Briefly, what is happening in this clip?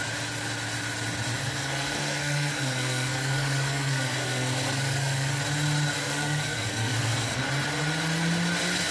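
A sawmill band saw running and cutting through a walnut log on its carriage: a dense cutting noise with a steady high whine.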